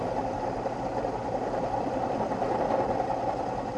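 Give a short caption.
Drill press running steadily while its carbide drill bit cuts into a high-speed steel (HSS) drill bit, an even machine hum.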